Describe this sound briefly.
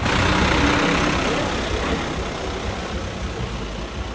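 Road vehicle engine noise.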